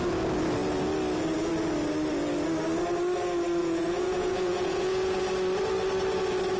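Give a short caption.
ZMR250 quadcopter's Cobra 2208 2000 kV brushless motors spinning HQ 5045 propellers, heard from the onboard camera as a loud, steady whine.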